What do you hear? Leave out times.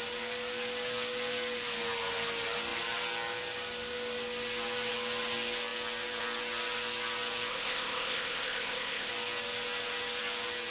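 Align T-Rex 450 Sport electric RC helicopter hovering.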